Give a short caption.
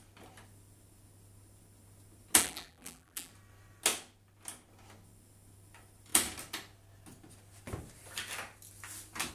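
Sharp mechanical clicks of the cassette-deck transport buttons on an AIWA mini hi-fi being pressed, about fifteen of them at uneven intervals, over a low steady hum.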